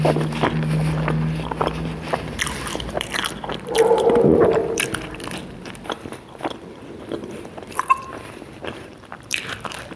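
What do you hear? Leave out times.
Close-miked eating of cheese pizza: biting into and chewing the charred crust, with crunching and many sharp mouth clicks.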